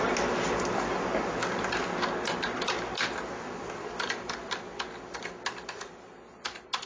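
Typing on a computer keyboard: irregular key clicks over a steady room hum that fades out toward the end.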